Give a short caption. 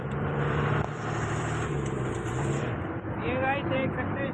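Road traffic heard from a moving two-wheeler: a steady engine hum under rushing wind and tyre noise.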